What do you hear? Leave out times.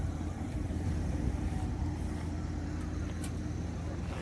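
An engine running steadily nearby as a low, even hum.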